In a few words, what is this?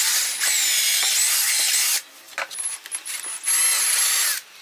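power tool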